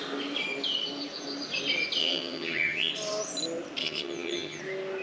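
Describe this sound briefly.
Several wild birds singing and chirping over one another: quick high chirps and short whistles that slide up and down, with a lower repeated note underneath.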